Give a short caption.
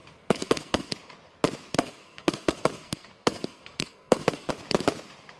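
Thunder Bomb firework cake firing a barrage.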